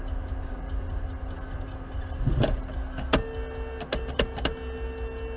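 Car moving in slow traffic, heard from inside the cabin: a steady low engine and road rumble. In the middle come several sharp clicks, and one of them starts a steady hum that lasts about three seconds.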